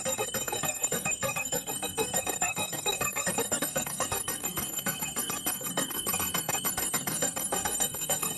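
Puja hand bell (ghanta) rung rapidly and without pause, a dense clanging with high ringing overtones, broken only for a moment right at the start. It accompanies the incense offering to the deity.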